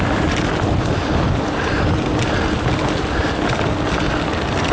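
Full-suspension mountain bike rolling along a dirt forest trail: wind buffeting the microphone over the tyre noise, with scattered rattles and knocks from the bike going over bumps.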